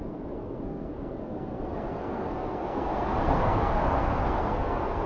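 Powder avalanche rumbling down a mountainside: a steady rushing rumble that swells to its loudest about three to four seconds in, then eases.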